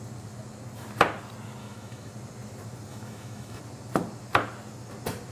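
A large kitchen knife chopping through young jackfruit onto a plastic-wrapped cutting board: four sharp knocks, one about a second in and three close together near the end, over a steady low hum.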